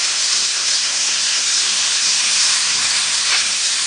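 Green chillies sizzling with a steady hiss in hot oil in a wok, with yogurt and lemon juice just added to the pan. A brief scrape of the spatula about three and a half seconds in.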